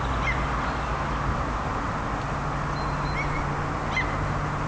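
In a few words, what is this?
ambience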